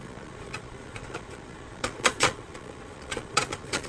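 Small hard-plastic toy clicking and tapping as it is handled: a few sharp clicks about halfway through and another short cluster near the end.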